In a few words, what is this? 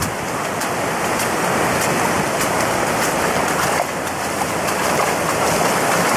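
river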